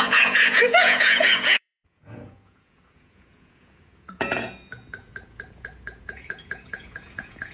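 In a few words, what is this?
pouring wine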